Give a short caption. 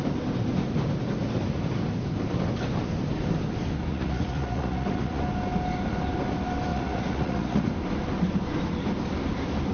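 Osaka Midosuji Line 10 series subway train running, a steady rumble of wheels on rail with some clickety-clack.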